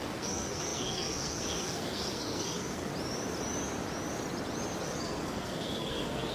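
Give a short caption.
Outdoor ambience: a steady low background hiss and rumble with birds singing.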